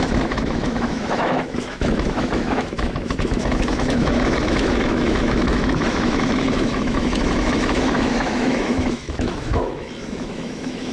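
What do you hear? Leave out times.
Mountain bike descending a dirt singletrack.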